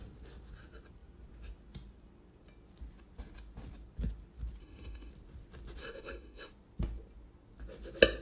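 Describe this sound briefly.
Serrated knife sawing through the crisp puff-pastry crust and filling of a baked quiche: scratchy rasping with scattered sharp clicks as the blade meets the plate.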